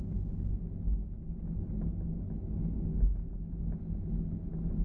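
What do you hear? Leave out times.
Cabin sound of a Boeing 737-900ER rolling on the ground: the steady hum of its CFM56-7B turbofans at low thrust over a low rumble from the wheels and airframe.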